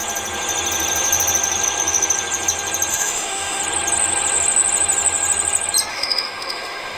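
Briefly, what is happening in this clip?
Twist drill held in a lathe's tailstock boring into a spinning metal crankcase blank, making a steady high-pitched cutting squeal that wavers in pitch over the lathe's running hum.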